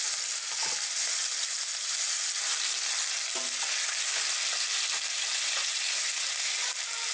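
Ground beef and sausage meat sizzling steadily in a hot oiled pan, with a utensil scraping and pushing through the meat now and then to break it up.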